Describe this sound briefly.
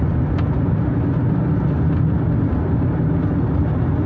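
Steady road and engine noise inside a moving car's cabin, mostly low in pitch, as the car drives at an even speed.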